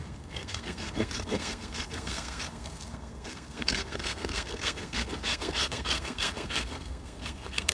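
A cheap hand saw cutting a branch of a fallen pine in steady back-and-forth strokes, quicker and louder from about halfway. One sharp click comes near the end.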